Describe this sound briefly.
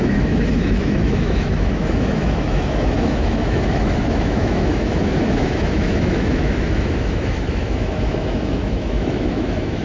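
Freight cars of a long train rolling past at speed: a steady, loud rumble with the clatter of wheels over the rail joints.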